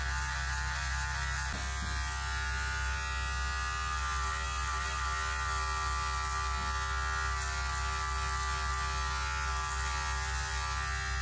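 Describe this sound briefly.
Electric hair clippers running steadily, shaving the side of a head.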